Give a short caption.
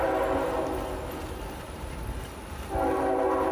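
Multi-chime diesel locomotive air horn, from the lead GE ET44AH of a Union Pacific freight train, sounding two long blasts.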